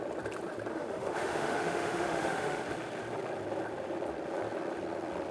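Countertop blender motor running at high speed, puréeing rice, onion and liquid into a smooth slurry: a steady whirring with churning liquid, slightly brighter about a second in.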